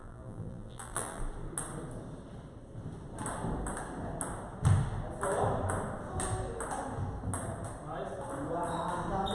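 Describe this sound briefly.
Celluloid-style table tennis ball clicking sharply off rubber paddles and the table in quick runs of hits during rallies.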